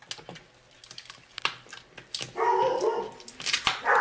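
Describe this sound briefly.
Clear protective plastic film being peeled by hand off peel-and-stick metal backsplash tiles, crackling and crinkling in irregular bursts, with a few short pitched sounds in between.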